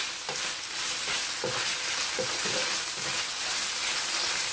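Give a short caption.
Diced chicken sizzling in oil in a nonstick frying pan, stirred with a wooden spatula that scrapes and knocks against the pan now and then.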